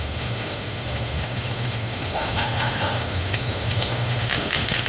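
Ribeye steak searing in hot oil in a cast iron skillet: a steady sizzle, with a few sharp crackles about four and a half seconds in.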